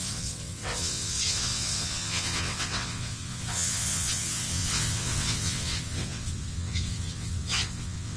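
Raw pork chops sizzling on a hot wire grill over charcoal as they are laid on, the hiss swelling at the start and again about three and a half seconds in when the second chop goes down, with a few sharp clicks.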